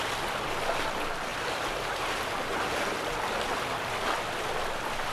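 Floodwater splashing and sloshing steadily as people wade through it, pushing an inflatable rescue boat.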